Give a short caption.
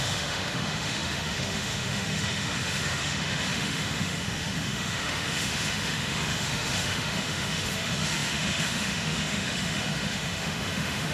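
Gas escaping from a ruptured gas line and burning as a tall jet of flame: a loud, steady roar.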